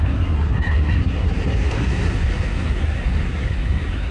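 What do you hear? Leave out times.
Car engines running with a steady low rumble.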